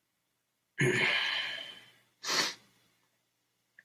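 A man's long sigh out, fading over about a second, followed a little later by a short breath in.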